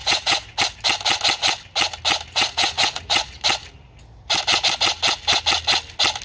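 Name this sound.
airsoft gun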